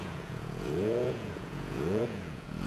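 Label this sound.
motorcycle engine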